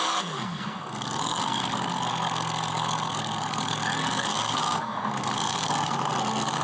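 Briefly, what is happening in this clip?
Pro Modified pulling tractor's supercharged engine at full throttle through a pull, its pitch climbing steadily.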